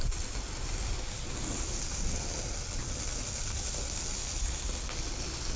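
Meat patties sizzling on a small portable charcoal grill, loud at first and growing steadily fainter, with a single pop near the end.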